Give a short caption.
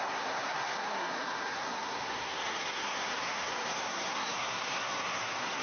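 Steady distant rumble of an approaching double-headed steam train, swelling and easing, with faint insect chirping high above it.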